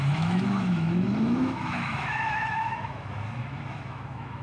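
LS1 V8 in a Nissan 300ZX (Z32) being revved hard while the car slides on wet tarmac, its note rising and falling for the first couple of seconds. A brief high tyre squeal follows about two seconds in, and the sound then fades as the car pulls away.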